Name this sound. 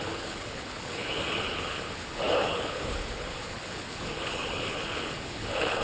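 dog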